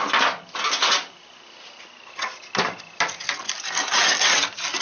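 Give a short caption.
Harsh rasping of a tool working on metal. It starts as a few short strokes.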